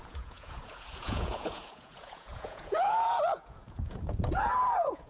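Two loud, drawn-out wordless yells of excitement from the angler, about two and a half and four seconds in, as he lands a big bass. Under them runs steady wind noise on the microphone and water around the boat.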